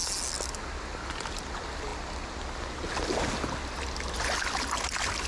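Creek water running, with a steady low wind rumble on the microphone. There is a brief hiss in the first second, and a few short clicks and rustles about three seconds in and near the end.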